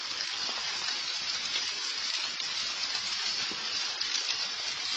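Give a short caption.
Light rain falling: a faint, steady hiss with scattered small ticks of drops landing.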